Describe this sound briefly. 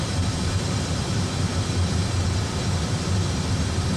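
Steady low rumble and hiss of Airbus A320 cockpit noise, the engines and airflow at descent power as reproduced in a flight simulator, unchanging throughout.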